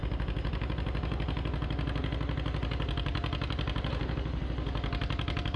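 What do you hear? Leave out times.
Engine idling steadily at an even pitch, with no revving.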